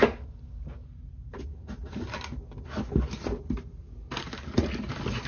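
Hand tools being rummaged through in a pile: a few light knocks and rustling, with a longer scraping rustle near the end.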